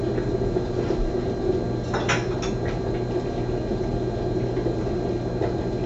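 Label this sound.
room tone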